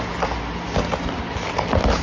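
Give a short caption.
A folded paper poster handled and turned over in the hands: the paper crinkles and rustles.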